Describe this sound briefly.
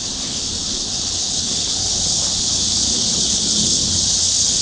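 Cicadas droning in the trees.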